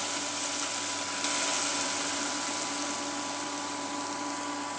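Onions, tomatoes and green chillies frying in oil in a stainless steel pot, a steady sizzle that gets a little louder about one and a half seconds in, over the steady hum of an induction cooktop.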